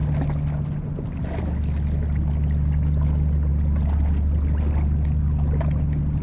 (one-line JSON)
{"title": "Notre-Dame-de-Bliquetuit, France - Boat", "date": "2016-09-17 08:00:00", "description": "An enormous industrial boat is passing by on the Seine river. This boat is transporting gas and is going to Rouen industrial zone.", "latitude": "49.50", "longitude": "0.77", "altitude": "6", "timezone": "Europe/Paris"}